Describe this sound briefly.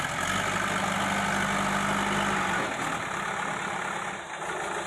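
JCB backhoe loader's diesel engine running while it digs and loads mud with its front bucket.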